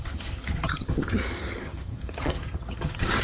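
Irregular rustling, scraping and light knocks of a cardboard box and its contents being handled close to the microphone, the loudest a sharp scrape about three seconds in.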